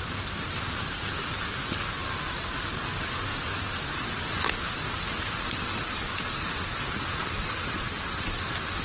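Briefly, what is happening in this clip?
Steady high-pitched drone of insects.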